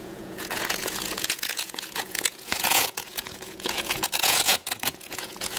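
Hook-and-loop (Velcro) fastening strap on a mask being peeled open and pressed back, a run of crackly rips starting about half a second in, loudest about three seconds in and again around four and a half seconds.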